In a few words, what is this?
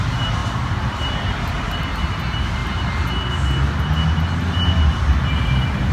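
reversing alarm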